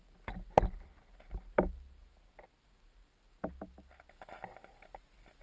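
Irregular hollow knocks and thumps over a low rumble, picked up underwater by the camera, the loudest pair about half a second in and more knocks from about three and a half seconds in.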